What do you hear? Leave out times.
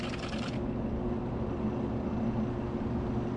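Grizzly wood lathe running steadily at about 620 rpm while a gouge cuts a spalted, punky wood blank.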